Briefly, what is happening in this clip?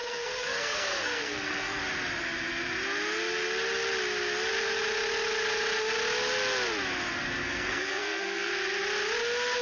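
Shen Drones Krieger FPV quadcopter's electric motors and propellers whining, heard through its onboard camera microphone. Several tones rise and fall together as the throttle changes.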